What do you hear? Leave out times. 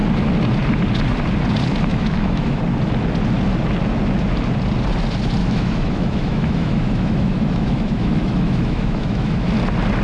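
Steady wind rumble buffeting the microphone of a camera riding on a mountain bike moving fast along a gravel forest road, with the tyres' rolling noise on the gravel underneath.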